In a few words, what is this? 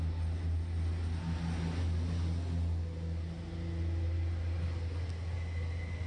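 train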